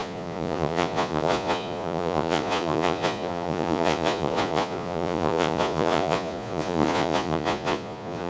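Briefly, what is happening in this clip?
Indian Railways passenger coaches passing at speed: wheels clatter over the rail joints in quick repeated groups over a steady rush of wheels on track.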